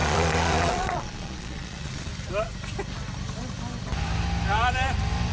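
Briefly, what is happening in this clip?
Small engine of a children's mini quad running at low revs as it creeps along, its pitch rising and falling gently with the throttle.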